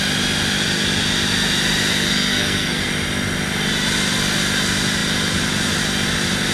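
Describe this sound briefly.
Indoor rowing machines' fan flywheels whirring steadily as two people row.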